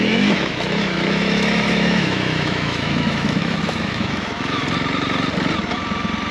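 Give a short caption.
Honda CRF300L's single-cylinder four-stroke engine running under way off-road, its pitch climbing and falling again several times as the rider accelerates and changes gear.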